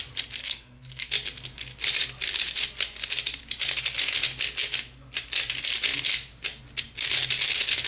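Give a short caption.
A speedcube being turned fast by hand.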